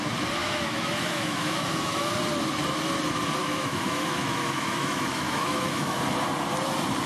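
Off-road 4x4's engine working under load as the vehicle crawls up over rocks, its revs wavering up and down unevenly.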